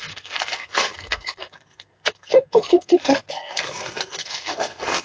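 Rustling and crinkling of packaging as a 12 by 12 pad of patterned paper is worked free, in quick irregular crackles and scrapes.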